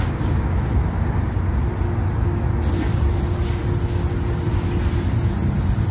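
LiAZ 5292.71 city bus idling at a stop with its doors open, a steady low rumble. About two and a half seconds in, a steady high air hiss from the bus's pneumatic system starts suddenly and keeps going.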